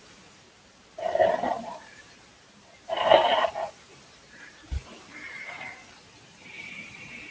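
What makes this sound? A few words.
palette knife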